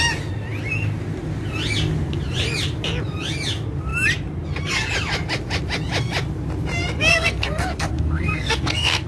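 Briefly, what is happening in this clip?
Indian ringneck parakeets calling.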